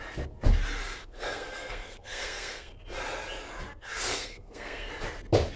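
A man breathing hard, gasping and blowing between burpee reps, with thuds of his hands and feet landing on a rug-covered floor; the loudest thud comes about half a second in, another about five seconds in.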